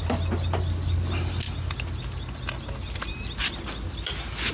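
Plastic bottles being handled on a table: a few scattered sharp clicks and taps, the loudest about four seconds in, over a low hum that fades after about two seconds.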